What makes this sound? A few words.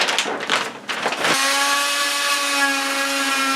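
power tool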